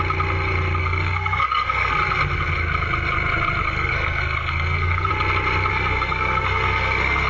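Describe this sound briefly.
Go-kart running at speed, its motor sound gliding up and down in pitch as it speeds up and slows.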